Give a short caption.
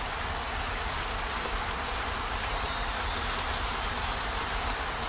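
Steady rain falling on a campervan's roof and windows, heard from inside, with a deep even rumble under the patter.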